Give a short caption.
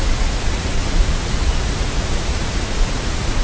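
Loud, steady static hiss from the nest camera's audio feed.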